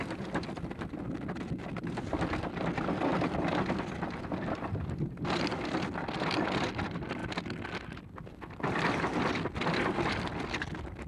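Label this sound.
steam engine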